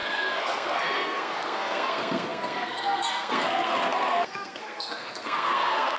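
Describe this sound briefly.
Game sound in a basketball gym: many voices of a crowd talking and shouting.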